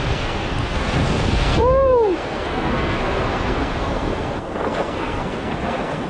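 Ocean surf breaking and washing around a rock in the shallows, a loud, steady rush that eases a little about two seconds in.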